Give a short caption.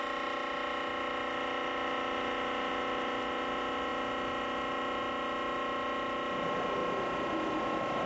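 Accurpress 71008 CNC press brake's hydraulic pump and motor running with a steady multi-tone whine.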